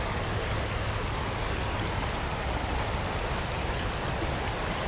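Steady rushing of a shallow creek running over rocks, with a low rumble underneath.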